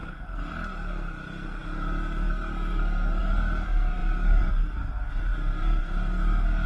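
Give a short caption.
160 cc pit bike's single-cylinder four-stroke engine running under the rider, revving up and easing off as it is ridden over rough ground.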